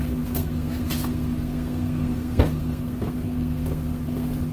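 A steady low hum, like an electrical machine running, with a few light knocks about half a second, one second and two and a half seconds in.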